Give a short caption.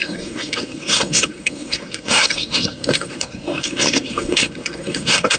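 Close-up eating sounds: a man chewing, smacking and sucking as he bites and gnaws at a piece of curried mutton head held in his hands, with many sharp mouth clicks.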